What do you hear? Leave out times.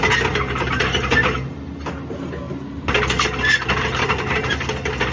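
Komatsu 130 excavator running: its diesel engine hums steadily under a dense, rapid metallic clatter.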